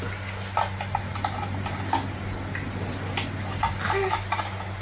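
Foil seal of a powdered-milk formula tin being pierced and peeled back by hand: a scattered series of short crinkles and clicks.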